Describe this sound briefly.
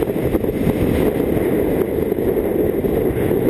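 BMW K1600GT touring motorcycle being ridden at a steady road speed: wind rushing over the microphone, a steady low rumble, with the inline-six engine running underneath and its pitch rising briefly a few times.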